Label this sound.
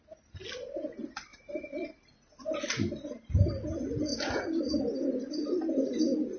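pigeon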